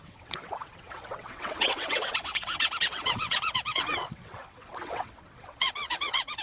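Two quick runs of high squeaks, each note rising and falling in pitch: one about one and a half seconds in, the other about five and a half seconds in.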